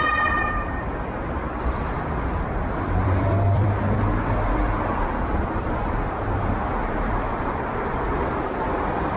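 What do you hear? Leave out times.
Steady city street traffic rumble.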